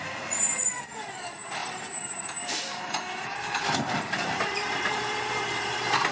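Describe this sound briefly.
CNG Autocar ACX garbage truck with a Dadee Scorpion automated side-loader arm at work: the engine's pitch rises and falls in long sweeps as the truck revs and moves off.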